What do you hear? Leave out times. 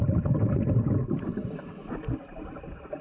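Underwater sound of a diver breathing from a scuba tank's regulator.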